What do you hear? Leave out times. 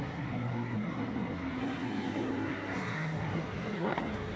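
Car engines running and pulling away, their pitch rising and falling as the cars move off and go past.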